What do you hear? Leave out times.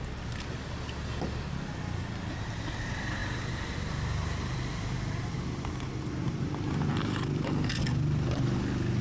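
Utility knife blade piercing and cutting a thin plastic PET soda bottle, with sharp crackles and clicks of the plastic.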